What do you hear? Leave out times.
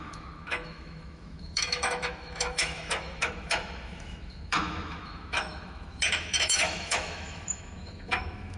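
Hand wrench working the roll-gap adjusting bolt on a Hesston 9300-series disc header's conditioner rolls: irregular runs of sharp metal clicks and clinks as the wrench is worked round the bolt. One full turn sets the roll gap by a sixteenth of an inch.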